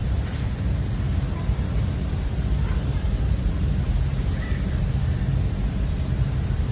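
Steady low outdoor background rumble with an even high hiss, and a faint short chirp about two thirds of the way in.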